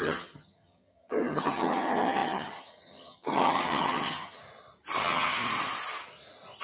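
Breath blown through a drinking straw into a sheet of shampoo slime to inflate a bubble: a short puff, then four longer hissing blows of about a second each, with brief pauses between.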